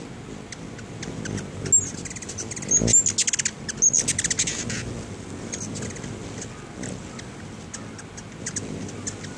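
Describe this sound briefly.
Ruby-throated hummingbirds chipping and twittering in quick, very high-pitched bursts as they jostle at the feeders.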